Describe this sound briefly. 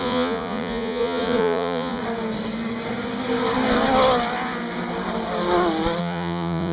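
A field of mini stock race cars with four-cylinder engines running hard on a dirt oval. Their engine notes rise and fall as the cars lift and accelerate through the turn.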